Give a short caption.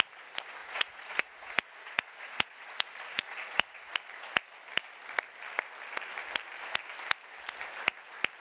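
An audience applauding steadily.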